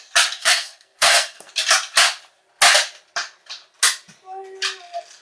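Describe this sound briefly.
Toy foam-dart blaster fired again and again: about a dozen sharp pops, each with a short hiss, at an irregular pace.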